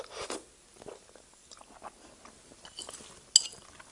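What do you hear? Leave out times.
Close-miked eating sounds: egg noodles in a creamy sauce slurped in off chopsticks and chewed, with wet mouth noises and many short sharp clicks.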